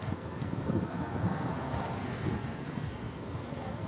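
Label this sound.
vehicle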